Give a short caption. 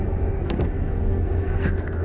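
Steady running noise of a moving vehicle heard from inside its cabin.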